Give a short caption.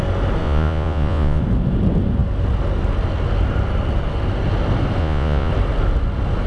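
A vehicle travelling at a steady speed: constant engine and road noise with wind, with no breaks or changes.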